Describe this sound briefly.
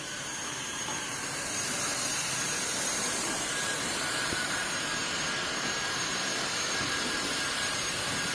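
Vacuum cleaner running steadily.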